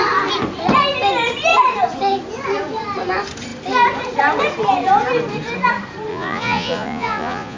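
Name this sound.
children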